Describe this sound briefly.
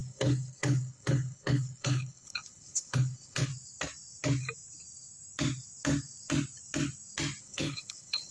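Carving chisel struck by repeated hammer blows, cutting into Bornean ironwood (ulin).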